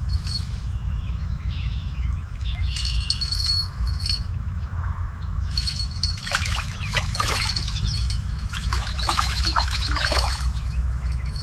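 Songbirds singing: a repeated high trill, then a busy run of quick chirping notes through the second half, over a steady low rumble.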